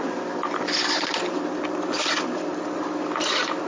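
Short handling noises from screws, drill and MDF jig: four or five brief scrapes and clicks about a second apart.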